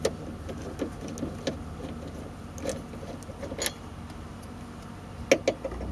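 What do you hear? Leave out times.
Socket ratchet clicking as a 10 mm bolt is loosened.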